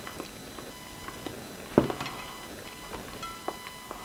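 A person chewing a bite of banana with the mouth closed: faint, wet mouth clicks, with one louder click about halfway through.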